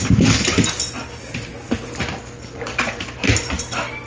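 Pit bull making small noises up close, a cluster of short breathy, noisy sounds in the first second, then quieter with a few scattered clicks and rustles.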